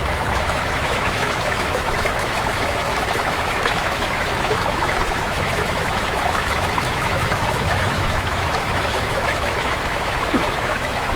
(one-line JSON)
{"title": "neoscenes: Medano Creek after the flashflood", "date": "2011-08-25 14:54:00", "latitude": "37.80", "longitude": "-105.51", "altitude": "2568", "timezone": "America/Denver"}